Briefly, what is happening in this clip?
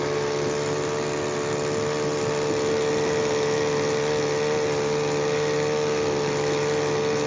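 Small Matsumoto two-stroke outboard boat motor running steadily.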